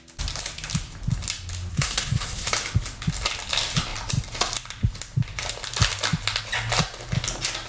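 Crinkling and tearing of an Ernie Ball Paradigm guitar string packet's foil envelope as it is opened by hand, a dense run of crackles starting about half a second in.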